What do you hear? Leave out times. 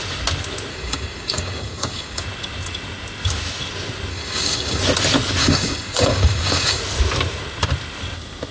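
Gloved hands working a display cable connector on the back of a laptop LED panel.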